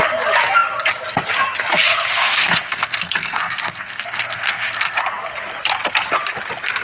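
A plastic tub full of fresh fish being shifted and handled on the ground, giving irregular knocks, scrapes and clatters, with voices murmuring in the background.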